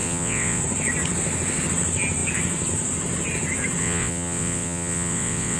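Steady high-pitched drone of insects, with a bird giving short chirps every second or so.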